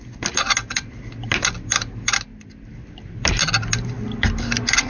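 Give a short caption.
Small metallic clicks and rattles of hand tools and hose clamps as coolant hoses are worked off the underside of a throttle body.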